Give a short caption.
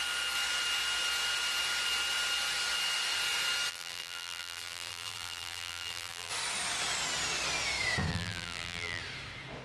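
Makita electric rotary polisher with a wool pad, buffing deep scratches out of car paint.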